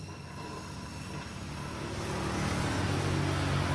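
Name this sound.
welding torch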